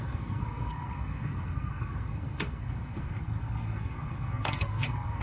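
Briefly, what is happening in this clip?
Portable jump starter's clamps and cables being handled and fitted under a car's bonnet: scattered small plastic and metal clicks.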